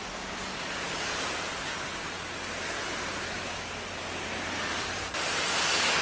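Steady hiss of water spraying onto a car's paint from a pressure washer, with a faint low hum under it; the spray gets louder for a couple of seconds after a brief break about four and a half seconds in.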